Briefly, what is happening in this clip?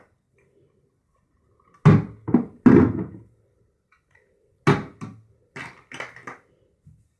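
Plastic toy food pieces knocking and clattering as they are dropped into a plastic toy bucket, in two bunches of sharp knocks.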